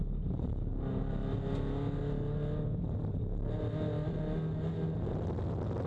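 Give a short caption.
Nissan 240SX race car's engine under racing load.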